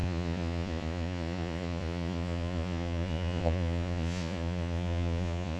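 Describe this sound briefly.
CSX diesel freight locomotives passing, their engines a steady low rumble.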